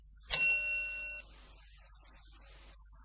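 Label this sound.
chime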